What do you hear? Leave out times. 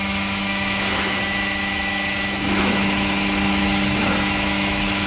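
Hydraulic power unit of a 60-ton cold press.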